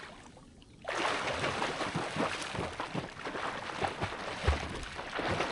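Sea water splashing and sloshing close to the microphone at the water's surface, starting abruptly about a second in and going on as a dense run of irregular slaps and splashes.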